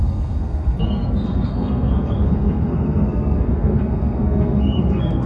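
Steady low outdoor rumble, with birds chirping briefly several times over it.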